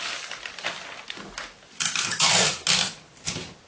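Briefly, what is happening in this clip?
White packing paper rustling and crinkling as it is folded and pressed around a large plate by hand.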